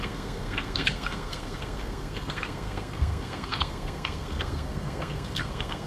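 A person eating steamed fish with her hands: quiet chewing with small, irregular mouth clicks and ticks.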